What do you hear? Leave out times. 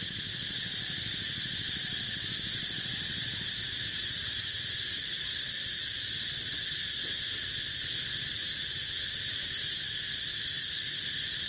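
Insect chorus: a steady, high-pitched drone.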